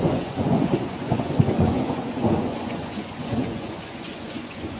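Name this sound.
thunderstorm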